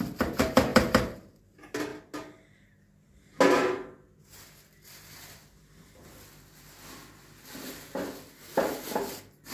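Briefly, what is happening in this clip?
Plastic rubbish bags rustling and crinkling as they are handled, in irregular bouts with knocks and clatter of household items between them.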